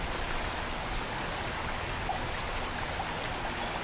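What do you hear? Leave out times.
Shallow river flowing over a riffle: a steady, even wash of running water.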